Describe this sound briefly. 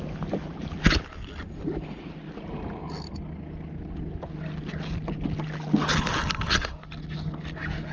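Small waves lapping and slapping against a kayak hull with wind on the microphone, scattered knocks and clicks, and a steady low hum throughout.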